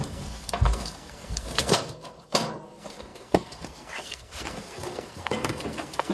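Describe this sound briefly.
Water splashing and sloshing in irregular bursts as a hooked king salmon thrashes at the surface beside the boat.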